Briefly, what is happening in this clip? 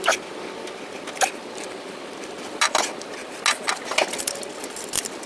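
Light, irregular metallic clicks, clinks and rattles of small hardware and hand tools being handled while a carburetor riser and carburetor are fitted onto a V8's intake manifold.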